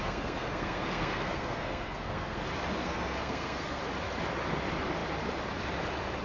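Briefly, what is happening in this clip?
Sea surf rushing against the shore, a steady wash of waves that swells slightly now and then.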